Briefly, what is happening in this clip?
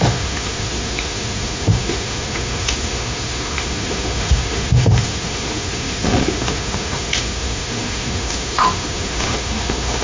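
Eating sounds: a metal fork clicking and tapping at irregular moments against a glass bowl of noodles, with a few soft, duller mouth and handling sounds between.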